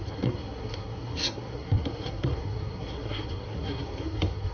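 Glock 37 pistol magazines and a hard plastic gun case being handled: a few short, sharp plastic clicks and knocks as the magazines are lifted out and set down, with a brief rub in between, over a low steady hum.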